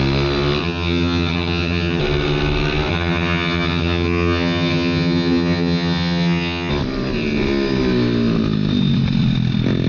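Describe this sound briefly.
Small dirt-bike-style motorcycle engine heard from on board, repeatedly revving up as it accelerates and dropping in pitch as it slows.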